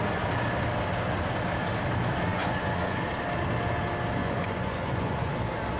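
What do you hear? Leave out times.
Large diesel semi truck engine running steadily close by, a deep continuous rumble.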